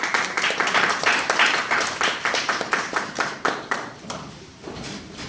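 Small audience applauding, the clapping thinning out and fading away about three and a half to four and a half seconds in.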